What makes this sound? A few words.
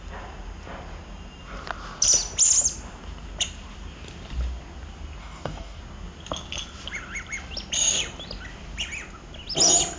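squeaky toy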